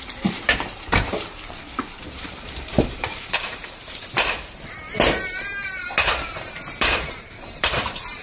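Sharp clicks and knocks about once a second, like utensils or hard objects knocking together. About five and a half seconds in comes a short wavering bleat.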